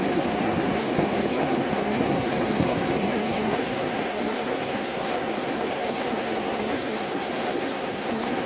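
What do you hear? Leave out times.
Metal lathe running steadily as it turns a small metal valve cone for a high-pressure hand pump.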